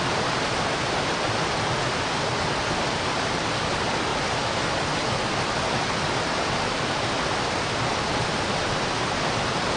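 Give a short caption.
Small creek cascading over rocks: a steady, even rush of falling water.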